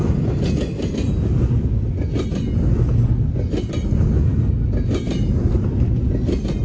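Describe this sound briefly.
Double-stack intermodal train's loaded well cars rolling past, a steady low rumble with a run of wheel clicks and clacks over the rail joints.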